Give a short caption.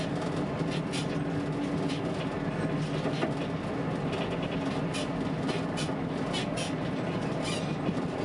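Tatra T3S tram running along its track.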